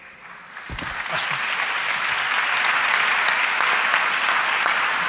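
Audience applauding with many individual claps. It starts about a second in, swells, and begins to fade near the end.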